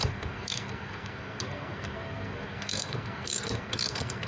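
Ratchet wrench with a 14 mm socket clicking in short bursts as it snugs down the cylinder head nuts of a Honda CT110 engine: two quick bursts near the start, a pause, then several more in the last two seconds.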